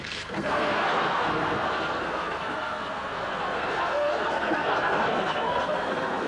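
Audience laughing, many voices at once, after a sudden sharp sound at the very start; the laughter swells about half a second in and carries on steadily.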